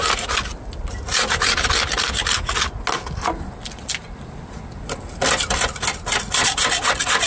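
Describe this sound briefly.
A hand scraper scraping barnacles off a boat hull in quick, repeated strokes. The barnacles have been softened by barnacle remover.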